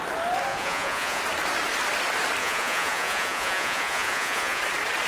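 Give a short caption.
Theatre audience applauding, a steady clapping of many hands.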